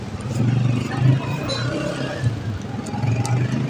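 Street noise: a low, uneven rumble of traffic with indistinct voices talking in the background.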